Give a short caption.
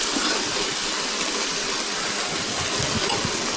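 Tomato-and-spice sauce sizzling with a steady hiss in a frying pan as blended melon seed paste is poured in.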